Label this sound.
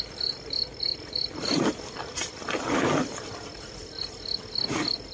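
cricket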